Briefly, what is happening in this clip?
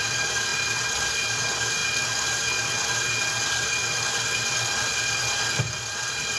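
Stand mixer motor beating cake batter.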